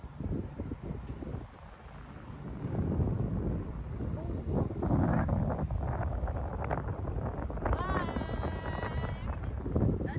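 Wind buffeting the microphone in gusts, growing stronger about two and a half seconds in. Near the end, one drawn-out high call with many overtones sounds for about a second and a half.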